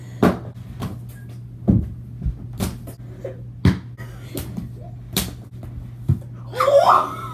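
Bodies thumping and slapping against a carpeted floor and each other during play wrestling: a string of sharp thuds about once a second. A burst of laughter comes about six and a half seconds in.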